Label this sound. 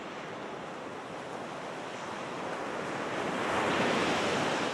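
ocean surf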